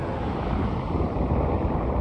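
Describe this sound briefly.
Wind buffeting the microphone over the faint, steady drone of a light single-engine propeller plane climbing away.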